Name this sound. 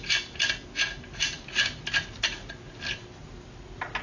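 metal nut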